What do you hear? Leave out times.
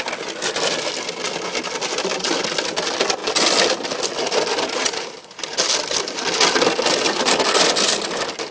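Empty plastic water bottles crinkling and clattering as a six-week-old Belgian Malinois puppy pushes through a trough full of them while a white plastic jug is shaken and knocked against them.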